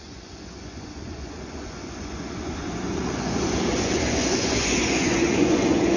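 A convoy of four diesel locomotives running light, led by a BB 69400, passes close by. The engines drone with a steady hum over the rumble of wheels on the rails, growing louder as they approach and loudest about five and a half seconds in.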